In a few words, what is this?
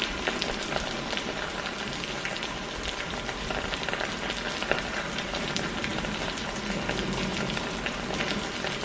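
rain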